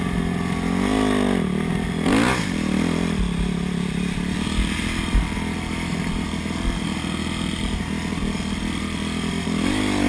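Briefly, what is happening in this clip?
Yamaha YZ250F dirt bike's single-cylinder four-stroke engine under riding load, revving up and down again and again as the throttle is worked through the sand.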